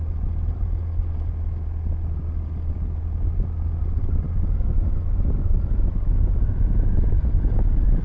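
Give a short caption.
Motorcycle riding at road speed, heard from a camera on the bike: a BMW GS boxer-twin engine running under heavy wind noise on the microphone.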